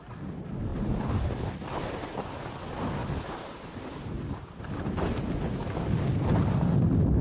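Wind rushing over the microphone of a body-worn camera during a fast descent on snow, mixed with the scrape of sliding over the snow. It grows louder over the last few seconds.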